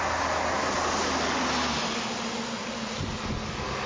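City bus driving past close by on a wet road: engine running and tyres hissing, loudest about a second in and then fading.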